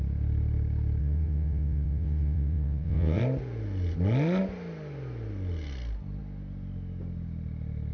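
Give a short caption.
BMW 135i's N54 twin-turbo inline-six, breathing through N55 midpipes, idling steadily at the exhaust tips.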